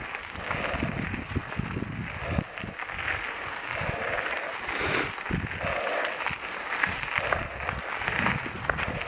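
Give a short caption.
Bicycle tyres rolling over a gravel trail: a steady crunching hiss with frequent small clicks and rattles from the bike.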